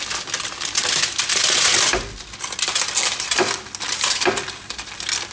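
Aluminium foil crinkling and rustling in irregular bursts as a foil packet is handled and unwrapped, loudest about one and a half seconds in.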